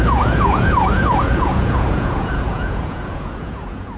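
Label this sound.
siren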